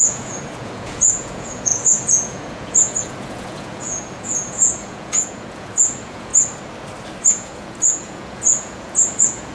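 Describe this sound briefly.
Small birds chirping.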